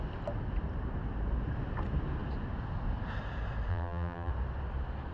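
Steady rush of river current close to the microphone, with a brighter sloshing hiss of water about two and a half seconds in as the camera dips to the surface.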